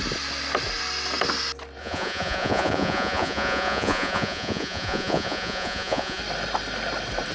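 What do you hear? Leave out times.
Knife blade scraping and tapping against a metal wok as sliced mushrooms are stirred, giving irregular clicks over a steady background hum.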